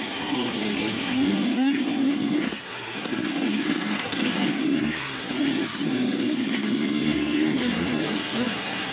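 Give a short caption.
Two-stroke engine of a KTM 300 XC TBI enduro dirt bike, heard from the rider's position, revving up and down again and again as the throttle is worked over rough trail, with quick rises and falls in pitch through most of the stretch.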